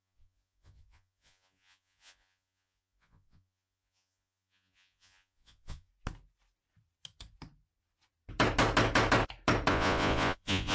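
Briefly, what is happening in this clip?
Metal parts of a desk flip calendar clicking and clacking as they are handled and fitted together on a wooden bench.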